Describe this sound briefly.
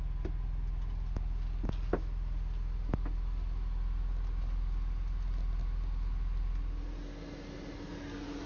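Motor vehicle engine running with a deep, steady rumble.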